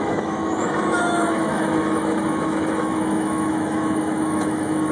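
Fire engine driving, heard from inside the cab: a steady engine drone under loud road noise, with a siren's tone slowly sliding down in pitch over the first few seconds.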